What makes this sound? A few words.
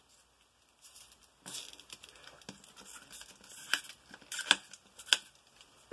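plastic wrapping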